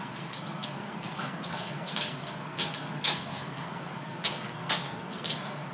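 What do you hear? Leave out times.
A Boston Terrier and a Ragdoll cat play-wrestling on a hard wooden floor: irregular scuffling, with sharp clicks and knocks of paws and claws.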